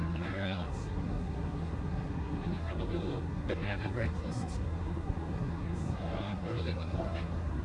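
Airliner cabin noise in flight: a steady, loud, low drone of the engines and rushing air, with voices talking over it.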